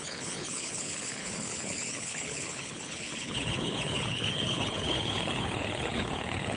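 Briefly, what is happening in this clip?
Small minibike engines running loudly.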